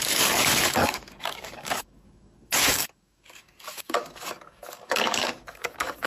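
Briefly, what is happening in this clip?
Hand assembly of a scale RC crawler: a rubber tyre worked onto its beadlock wheel with a thin tool, and hard plastic body parts handled, giving a string of separate clicks, knocks and rustles.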